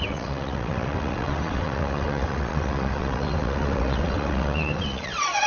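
Outdoor early-morning ambience: a steady low rumble and hiss, with birds chirping briefly a few times near the start and again near the end. A person's voice comes in just before the end.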